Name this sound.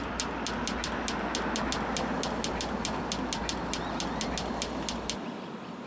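typewriter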